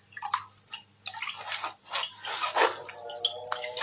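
Hand rubbing and squeezing wet, soaked almond and poppy-seed paste against a metal strainer: irregular squelching strokes, with liquid dripping into the pot below. A faint steady tone joins in the background a little under three seconds in.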